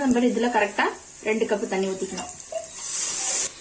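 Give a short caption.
Liquid poured from a plastic bowl into a steel cup.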